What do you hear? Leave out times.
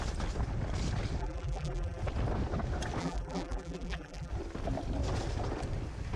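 Wind rumbling over the microphone of a riding mountain biker's camera, with tyres running on a dry dirt and gravel trail and frequent clicks and rattles from the bike over rough ground.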